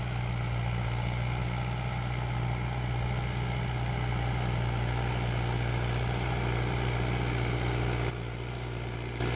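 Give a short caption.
Farm tractor's diesel engine running steadily under load while pulling a disc harrow through the soil, with a few abrupt changes in level.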